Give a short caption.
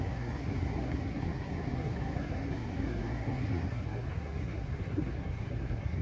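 Volvo EC350DL crawler excavator's diesel engine running steadily.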